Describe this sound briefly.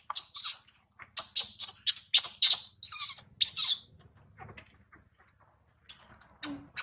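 Infant macaque crying in shrill, high-pitched distress squeals, coming in runs of short calls with quiet pauses between.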